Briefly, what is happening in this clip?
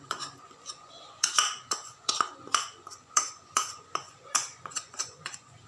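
Metal spoon clinking and scraping against bowls as it scoops thick chili paste.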